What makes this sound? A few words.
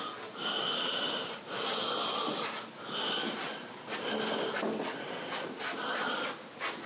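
breathing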